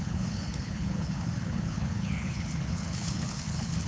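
Steady low outdoor rumble, with a faint short squeak about two seconds in.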